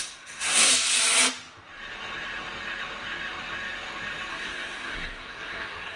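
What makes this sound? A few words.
lathe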